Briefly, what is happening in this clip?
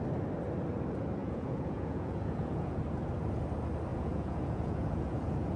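Steady noise of a passenger jet heard from inside the cabin in flight: engines and airflow running at an even level.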